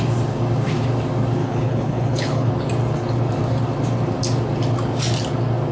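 Eating at close range: wet chewing and mouth smacks, with a few short sharp clicks spread through, over a steady low hum.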